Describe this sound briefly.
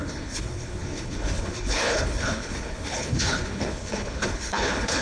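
Footsteps and knocks on stairs, a series of short irregular thuds.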